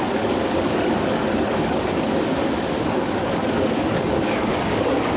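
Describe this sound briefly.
Mountain creek rushing over a small rock cascade into a pool: a steady, even rush of water.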